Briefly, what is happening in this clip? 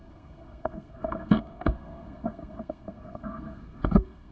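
Irregular knocks and clicks.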